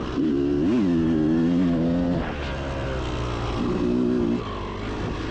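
Off-road vehicle engine running and revving. The pitch climbs and falls in a rev about a second in, eases off, then picks up again for a moment past the middle, over a steady low rumble.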